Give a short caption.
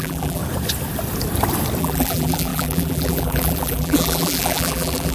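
Steady wind noise on the microphone over open sea water.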